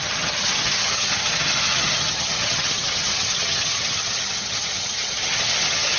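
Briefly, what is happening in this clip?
Tractor engine running steadily under load while a Bio Rotor BRF rotary weeder churns through grass and soil around fruit-tree trunks, with a steady high hiss over the low engine note.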